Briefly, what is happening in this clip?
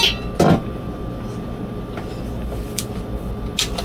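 Things being handled and set down on a stainless steel counter.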